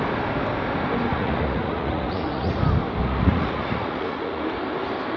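Steady city traffic noise outdoors, with two low rumbling swells a little past the middle.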